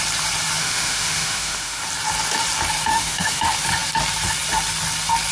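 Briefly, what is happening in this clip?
Diced onion and ground beef sizzling in an oiled frying pan, with chopsticks clicking and scraping against the pan as the food is stirred.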